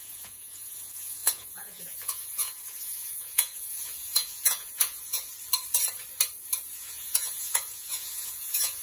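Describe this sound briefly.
Eggplant pieces sautéing in hot oil in a metal kadai, the sizzle growing louder.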